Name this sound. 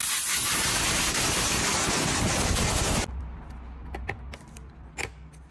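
steam cleaner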